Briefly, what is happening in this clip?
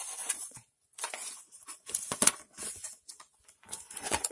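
Hands working at an LCD monitor's housing to pry it open: irregular scraping, clicking and rattling of plastic and metal parts.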